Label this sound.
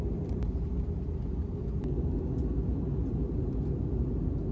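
vehicle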